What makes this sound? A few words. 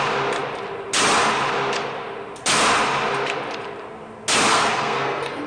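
pistol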